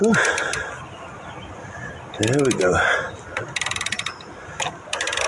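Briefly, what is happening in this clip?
A lug wrench working stiff lug nuts on a truck wheel: scattered sharp metallic clicks and taps as the wrench is seated and pulled.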